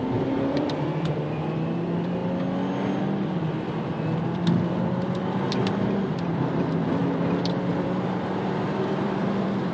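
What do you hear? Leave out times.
Car engine noise heard from inside the cabin under hard acceleration from a standstill.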